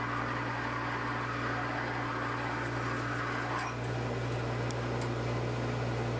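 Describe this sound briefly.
Manual lathe running with a steady hum while a half-inch drill fed from the tailstock cuts into a spinning bushing blank.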